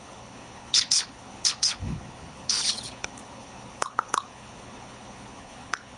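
Bengal kittens giving a few short, high-pitched mews and squeaks, with a soft low thump about two seconds in and scattered sharp clicks in the second half.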